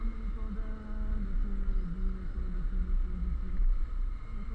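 Motorcycle engine running while riding, a steady note whose pitch dips briefly a few times, over a constant low rumble of wind and road on the microphone. A brief louder thump comes about three and a half seconds in.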